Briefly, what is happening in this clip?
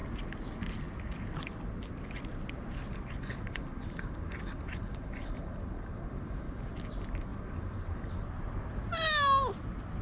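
Domestic cat crunching dry kibble with small scattered clicks.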